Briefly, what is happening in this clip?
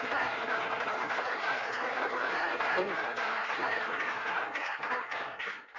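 Audience applauding.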